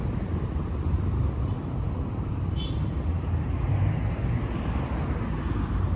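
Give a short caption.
Steady road traffic passing, a continuous rumble of car engines and tyres.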